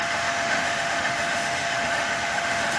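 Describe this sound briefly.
Milling machine running steadily, its small cutter cutting teeth into a brass contrate wheel for a carriage clock, with a constant whine over the motor's hum.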